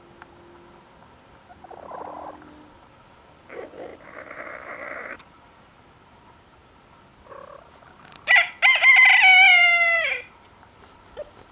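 Silkie rooster crowing once: a short first note, then a long crow that falls in pitch at its end, about two-thirds of the way in. A few softer, rougher sounds come earlier.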